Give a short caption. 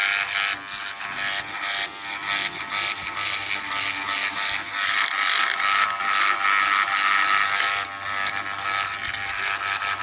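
Electric beard trimmer running steadily as it cuts beard hair.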